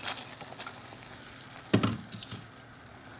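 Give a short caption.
Pot of chicken corn soup simmering with a steady hiss.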